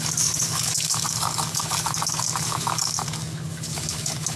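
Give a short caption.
Powder and small granules shaken from a container onto damp sponges in a stainless steel bowl.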